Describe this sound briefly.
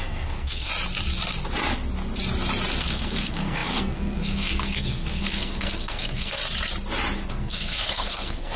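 Dry, dusty sand being crushed and crumbled by hand and pushed through a round cup mould, giving a run of uneven gritty crunches and rustles of falling grains.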